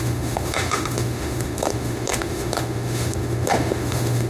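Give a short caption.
Slime being stretched and squeezed by hand, giving irregular sticky clicks and pops.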